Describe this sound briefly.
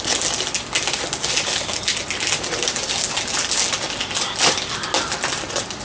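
A plastic packet crinkling in a child's hands as she handles it and pulls at its opening, in irregular crackles with a few sharper ones late on.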